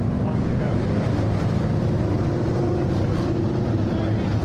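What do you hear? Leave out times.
A field of dirt-track stock cars running together around the oval, their engines a loud, steady drone with no sharp changes.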